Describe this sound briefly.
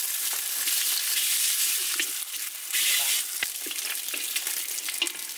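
Slabs of pork fat sizzling hard in a hot steel wok as they render into lard, with a steady high hiss.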